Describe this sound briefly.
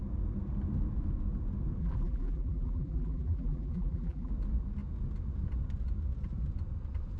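Car driving: a steady low rumble of engine and tyre noise.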